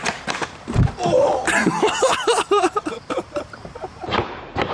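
A run of knocks and clatters with one heavy thump about half a second in, then a person's voice calling out in quick rising-and-falling bursts, and a few more knocks and a final heavy thump near the end.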